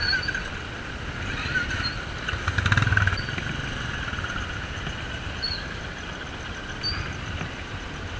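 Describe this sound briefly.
Bajaj Pulsar motorcycle riding along a road, its engine and road noise heard from the bike-mounted camera.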